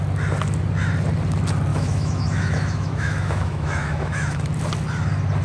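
Crows or ravens (corvids) giving a run of short caws, about two a second with pauses. Under them a distant train rumbles low and steady, growing louder toward the end, and a small bird chirps high briefly in the middle.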